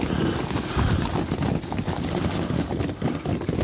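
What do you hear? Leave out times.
A flock of pigeons pecking scattered grain off the floor of their cage.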